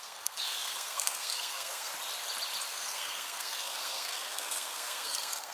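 Small woodland stream running: a steady rush of water that starts abruptly about half a second in and stops just before the end.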